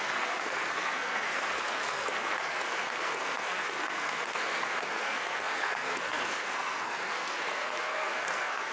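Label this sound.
applause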